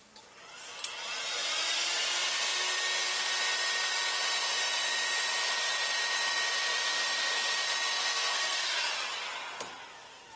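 Electric heat gun blowing: two clicks, then the fan spins up to a steady hot-air hiss with a faint whine. About eight and a half seconds in it is switched off and winds down with a falling tone.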